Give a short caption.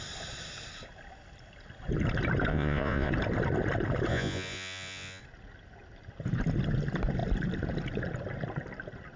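Scuba diver breathing through a regulator underwater.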